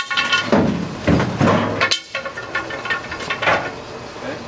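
Steel pizza-oven cart carrying the oven being rolled and shifted into place: a series of irregular clunks and scrapes.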